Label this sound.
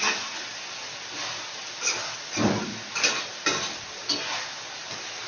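stirring spatula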